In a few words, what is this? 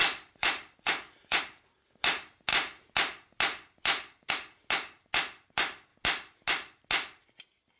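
hammer on anvil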